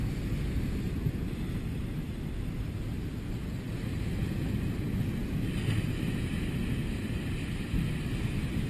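Wind buffeting the microphone: a steady, gusty low rumble.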